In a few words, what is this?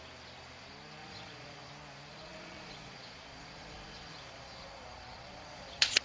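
air rifle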